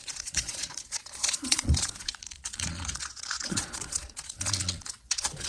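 Foil wrapper of a Pokémon card booster pack crinkling and tearing as it is handled and ripped open: a busy run of quick crackling clicks, with a few short low hums in between.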